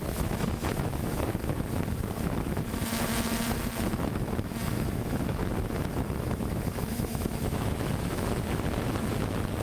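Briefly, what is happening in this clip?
3DR Solo quadcopter's motors and propellers buzzing steadily in flight, heard from the camera it carries, with wind rushing over the microphone.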